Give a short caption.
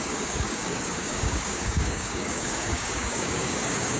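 Steady rushing roar of a tall waterfall, with water falling a long way down a rock face.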